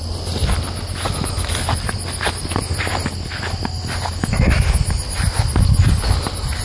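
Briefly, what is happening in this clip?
Insects trilling steadily in a high, evenly pulsing chorus, over footsteps in sandals brushing through grass and garden plants.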